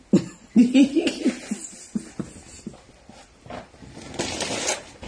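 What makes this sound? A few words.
laughter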